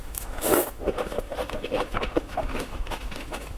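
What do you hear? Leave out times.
Close-miked eating: a person biting into and chewing soft, chewy braised lamb intestines, a steady run of wet smacking and mouth clicks, with the occasional louder slurp as a long strand is sucked in.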